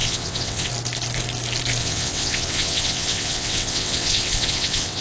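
Bacon-wrapped dates sizzling and crackling in hot oil in a small cast-iron skillet as the bacon sears. A low steady hum stops about two seconds in.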